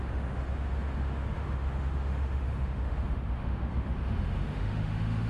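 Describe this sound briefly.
Steady road traffic noise with a low rumble of wind on the microphone.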